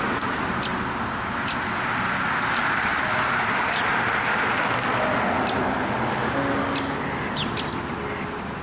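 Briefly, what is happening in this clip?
Small birds chirping.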